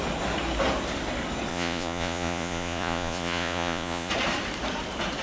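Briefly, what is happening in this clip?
Electric train rolling past with a steady rumble.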